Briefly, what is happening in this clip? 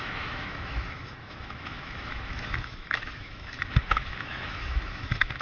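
Skis sliding and scraping over packed snow, a steady swishing that swells and fades, picked up by a GoPro camera riding with the skier. Now and then a sharp knock cuts through it.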